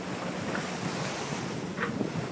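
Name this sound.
sailboat at sea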